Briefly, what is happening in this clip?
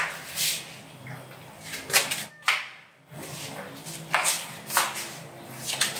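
House cats meowing several times in short calls.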